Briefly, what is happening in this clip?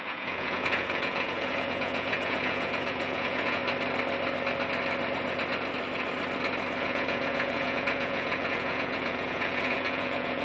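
Milling machine face-milling a drawn steel bar with a carbide-insert face mill, running steadily. It grows louder.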